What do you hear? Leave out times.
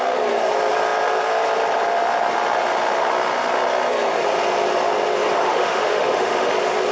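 Motorcycle engine pulling up through the gears.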